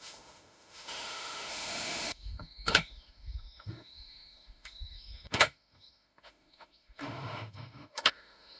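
A small power tool whirring in two short runs, with three sharp knocks of wooden panels being handled during the assembly of a wooden box.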